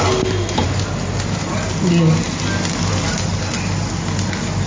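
Chopped potatoes and bottle-gourd peels frying in oil in a non-stick kadai, sizzling steadily, while a spatula stirs and scrapes them with scattered clicks against the pan. The sabzi is cooked dry in oil without water and has turned golden brown.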